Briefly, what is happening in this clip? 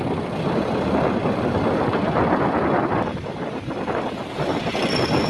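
Loud, rough, steady noise from a moving vehicle in traffic: wind buffeting the microphone over engine and road noise.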